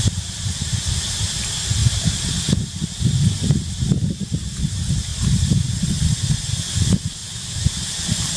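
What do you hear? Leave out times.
Outdoor ambience: an uneven low rumble, like wind on the microphone, under a steady high hiss.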